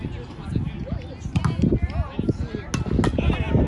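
Volleyball rally on grass: several sharp slaps of hands and arms striking the ball, the loudest about one and a half seconds in and again near the end, amid players' shouts and background voices.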